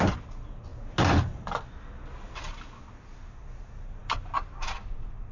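Hand tools being handled on a workbench: two sharp clacks about a second apart, the second the louder, then a few lighter clicks.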